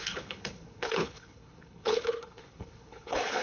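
A drink cup being handled: a few scattered sharp clicks and knocks, the loudest about two seconds in and near the end.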